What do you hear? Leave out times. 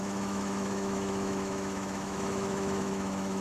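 Radio-controlled model aircraft's motor running at a steady pitch, heard from on board.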